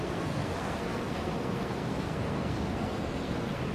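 Steady seaside ambience: an even hiss of wind and gently lapping harbour water, with no distinct events.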